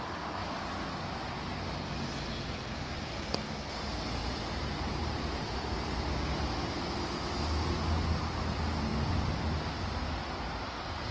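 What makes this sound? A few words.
background noise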